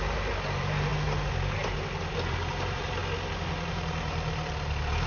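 Dodge D50 rock crawler's engine running at low revs under load as the truck crawls over boulders, its note shifting up and down a little with the throttle.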